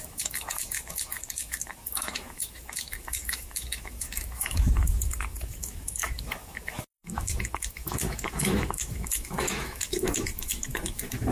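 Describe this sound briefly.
A micro-size Chihuahua puppy eating soft pâté wet food from a plate, with quick wet licking, smacking and chewing clicks. A few dull low thumps sound along the way.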